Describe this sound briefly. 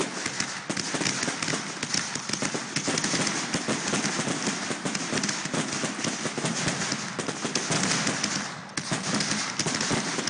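Aerial fireworks going off in a dense, nonstop barrage of bangs and crackling shell bursts, with only brief lulls.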